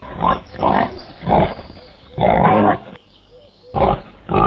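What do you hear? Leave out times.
Pigs grunting: about eight short, rough grunts in loose groups of two or three.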